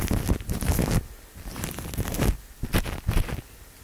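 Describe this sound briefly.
Fingertips squishing a white foam and crinkling the plastic cling film wrapped over a microphone, right at the capsule: irregular wet crackles and soft thumps.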